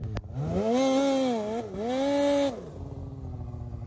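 Lynx snowmobile with a 146-inch track revving hard while stuck in deep snow: the engine climbs from idle, holds high with a short dip in the middle, and drops back to idle about three seconds in. A rushing hiss rides along with the revs.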